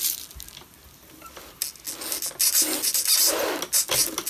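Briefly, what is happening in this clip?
Small screwdriver clicking and scraping against the metal driveshaft yoke and transfer case of a model RC truck, with hands rustling over the parts, as the yoke's small set screw is worked on. The sounds come in scattered bursts.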